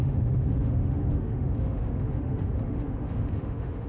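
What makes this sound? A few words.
rumble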